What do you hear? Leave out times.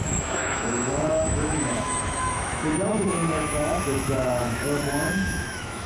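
Turbine engine of a Jet Legend F-16 radio-controlled model jet in flight: a high whine that shifts in pitch.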